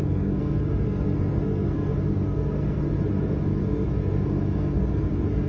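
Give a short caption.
Boeing 777-200 jet engine noise heard inside the cabin during the climb after takeoff: a steady roar carrying several steady engine tones.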